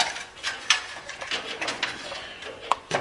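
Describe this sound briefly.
Clicks, knocks and rattles of sheet-metal furnace parts and wiring being handled as the control board is fitted back into the cabinet.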